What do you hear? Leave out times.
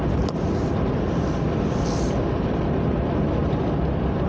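Steady driving noise of a car heard from inside its cabin: engine hum and tyre-on-road rumble at cruising speed.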